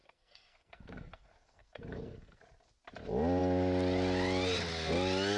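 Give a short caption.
Small petrol engine of a brush-cutter-style wheat harvester being pull-started: two rough pulls on the recoil starter.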